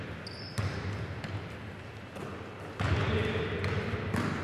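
A basketball bouncing on a hardwood gym floor, a few sharp bounces echoing in the large hall. There is a louder stretch of mixed noise from about halfway.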